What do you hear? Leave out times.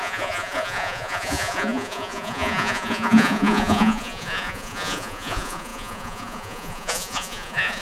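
Bathroom sink faucet running, water splashing steadily into the basin.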